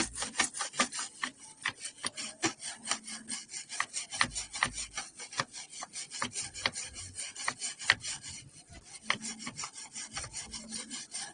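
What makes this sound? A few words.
toothbrush scrubbing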